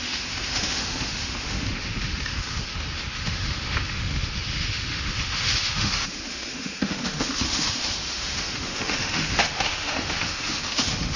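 Mountain bike descending a rocky single track: wind buffets the action camera's microphone with a low rumble, while the tyres crunch over gravel and stones with many small knocks and rattles.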